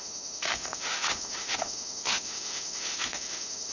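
A hand tool striking and digging into earth, about five sharp knocks at irregular intervals, over a steady high chirring of insects.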